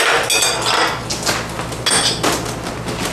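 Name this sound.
clatter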